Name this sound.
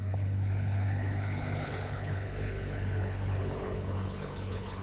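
insect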